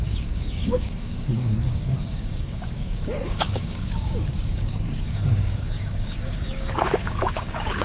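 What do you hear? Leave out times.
Steady high-pitched drone of insects, with faint scattered bird chirps over a low rumble of wind.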